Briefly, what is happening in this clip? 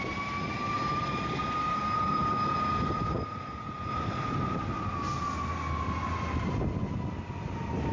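Fire truck siren wailing as the ladder truck pulls away.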